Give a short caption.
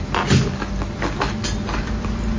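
A few scattered clicks and light knocks of small objects being handled close to the microphone.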